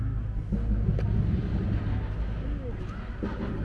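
Steady low rumble of distant city traffic, with faint voices of people nearby and a single click about a second in.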